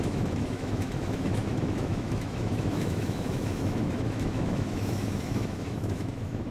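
A diesel train running steadily along the track, heard from on board. There is a constant low engine drone with rumbling wheel and rail noise and a few faint clicks.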